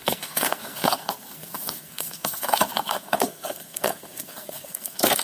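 Clear plastic iPod Touch packaging tray being handled and fitted back into its box, with scattered clicks and crinkles; the sharpest click comes near the end.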